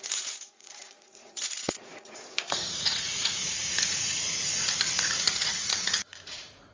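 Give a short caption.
Aerosol spray-paint can hissing as it coats cast-iron air-compressor parts with paint.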